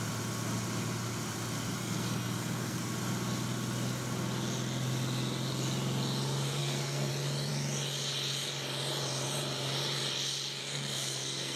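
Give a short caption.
International Harvester farm tractor's diesel engine at full throttle under heavy load, pulling a weight-transfer sled.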